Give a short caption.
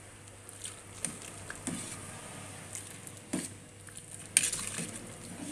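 A metal ladle stirring meatball soup in an aluminium pot, with soft sloshing of the broth and a few sharp knocks of the ladle against the pot, over a steady low hum.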